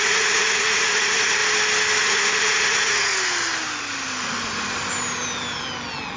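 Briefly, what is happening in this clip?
Handheld electric rotary grinder with a wire brush running at full speed on a Suzuki Smash 110 cylinder head: a steady whine with metallic scraping as carbon is cleaned off the valve and combustion chamber.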